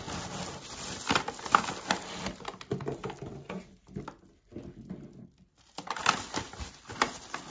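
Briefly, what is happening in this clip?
Plastic bubble wrap and a thin cardboard box crinkling and rustling as a device is unpacked by hand, in bursts with brief pauses.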